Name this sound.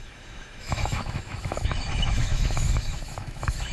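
fishing reel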